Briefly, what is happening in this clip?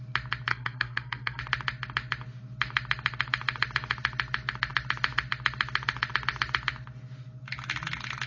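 Typing on a custom 60% mechanical keyboard (Sangeo 60 with a polycarbonate half plate) fitted with lubed Durock POM switches and GMK Apollo keycaps.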